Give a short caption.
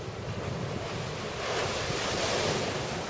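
Heavy storm surf crashing against a stone seawall, under a steady rush of wind on the microphone.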